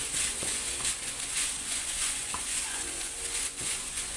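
Fried rice sizzling steadily in a nonstick frying pan while a wooden spatula stirs and scrapes through it.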